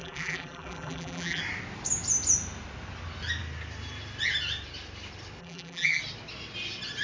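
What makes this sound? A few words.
Java sparrow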